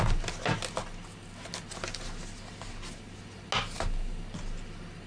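A small cardboard SSD box and a hobby knife being handled on a desk: a few sharp clicks and knocks, the loudest about three and a half seconds in.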